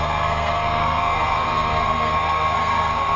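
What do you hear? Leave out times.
2009 Yamaha YZF-R1's crossplane inline-four engine running at high revs on steady throttle through a long corner, its pitch holding nearly level and creeping slowly upward.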